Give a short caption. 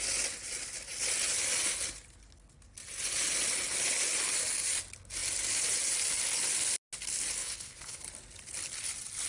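Clear plastic bags crinkling and rustling as hands pull open the bag liners inside metal buckets of seafood.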